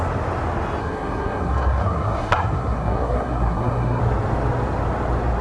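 A steady low hum throughout, with motor oil being poured from a plastic jug into a pickup's engine oil filler, and a single short click about two seconds in.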